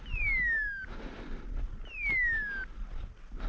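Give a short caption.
A hunting dog's beeper collar sounding its point signal.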